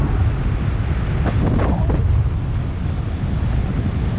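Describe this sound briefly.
Loud, steady wind buffeting on the microphone of a camera riding on a bicycle descending a highway at high speed.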